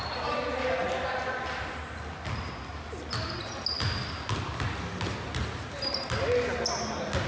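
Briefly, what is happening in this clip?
Basketball game in a gymnasium: a ball bouncing on a hardwood floor, sneakers squeaking, and players calling out, all echoing in the large hall.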